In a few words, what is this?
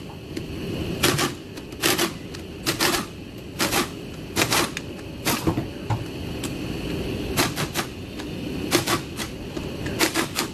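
ratchet wrench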